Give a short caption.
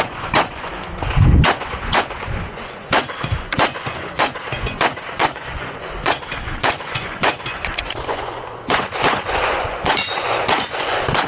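Rapid 9×19 pistol fire from a Grand Power XCalibur, mostly in fast pairs with short breaks between strings. Some hits ring off steel plate targets with a short metallic ding.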